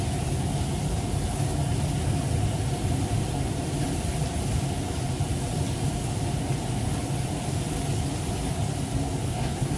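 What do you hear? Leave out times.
Thinly sliced marinated ribeye sizzling steadily on a hot flat-top griddle, over a steady low hum.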